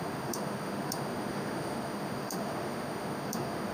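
Four faint, sharp computer mouse clicks, spread over a few seconds against near silence, as an image on screen is grabbed and resized.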